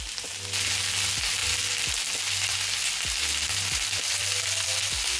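Bone-in pork chops searing in avocado oil in a hot cast iron skillet: a steady frying sizzle that gets louder a little under half a second in.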